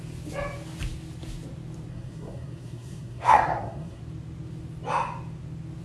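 A dog barking twice, about three and a half and five seconds in, over a steady low hum.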